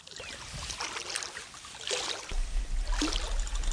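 A single sharp click, then from a little past halfway a steady low rumble of water washing around a half-submerged action camera at the surface.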